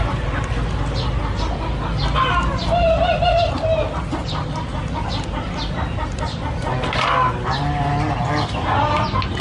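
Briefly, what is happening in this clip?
Chickens clucking on and off, with a few louder calls, over faint clicks of mussel shells being handled and pried open in a bowl of water.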